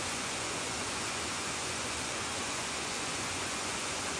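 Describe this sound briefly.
Heavy rain falling on a tin roof.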